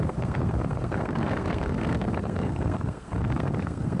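Wind buffeting the microphone on the open sea, loud and gusting, easing briefly about three seconds in.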